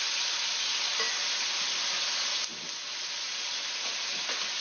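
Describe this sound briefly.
Marinated beef pieces sizzling in hot oil in a wok as more are added.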